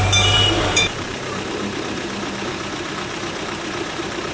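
Fire engine bell ringing over a low engine hum, both stopping abruptly about half a second in. A quieter steady low hum from a small model motor follows as a model track trolley runs along the rails.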